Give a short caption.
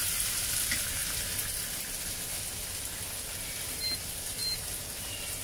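Curry beef brisket and potatoes sizzling in a wok, a steady frying hiss that slowly dies down.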